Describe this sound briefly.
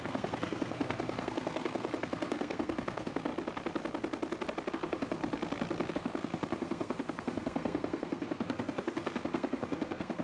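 A Bell UH-1 Huey-type helicopter with a two-bladed main rotor flying low and close, its rotor beating in a rapid, even blade slap.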